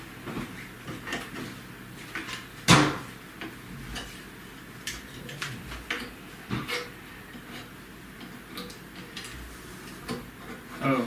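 Scattered small clicks and knocks of a plastic-and-metal holder being worked by hand onto the mounting screws of the ArcDroid CNC's carriage, a tight fit, with one louder knock about two and a half seconds in.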